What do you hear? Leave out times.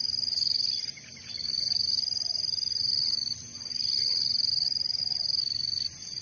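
Insect chorus, crickets or cicadas.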